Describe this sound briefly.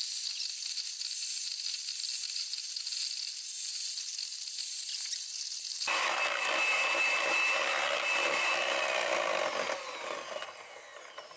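Electric hand mixer running steadily, its beaters whipping a margarine, egg yolk and powdered-sugar batter in a bowl.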